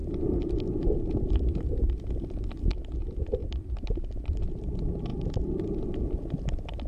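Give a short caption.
Underwater sound picked up by a camera held below the surface over a reef: a steady low rumble of moving water.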